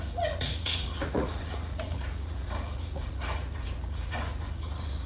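A few light knocks and scuffs of a dog's paws and a person's feet on a concrete floor during play, about a half to one and a half seconds in, over a steady low hum.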